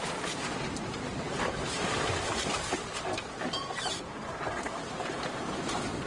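Wind buffeting the microphone over the rush of rough sea around a Westsail 32 sailboat under way, with scattered short knocks and clicks and a brief squeak about three and a half seconds in.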